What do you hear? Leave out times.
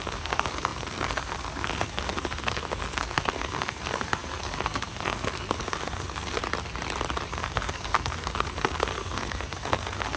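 Light rain falling: a steady hiss with a dense patter of drops on surfaces.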